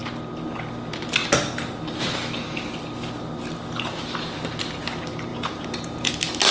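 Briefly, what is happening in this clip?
Close-miked eating of a seafood boil: chewing, sucking and smacking on crawfish and lemon, with scattered small clicks and cracks of shell.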